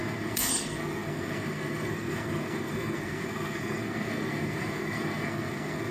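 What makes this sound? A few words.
power hammer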